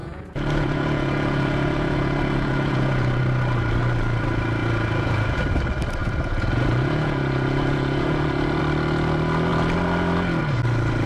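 Ssenda Duro 250 dual-sport motorcycle running along at a steady speed, heard from a camera mounted on the bike, over wind and road noise. The engine note dips and picks up again a little past halfway, then drops near the end as the rider eases off.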